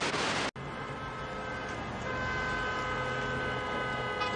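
A short burst of TV-style static, then car horns blaring steadily, a held honk that grows a little louder about two seconds in.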